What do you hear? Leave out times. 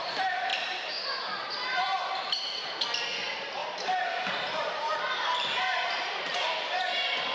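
A basketball bouncing on a hardwood gym floor during play, among voices of players and spectators that echo through a large gym.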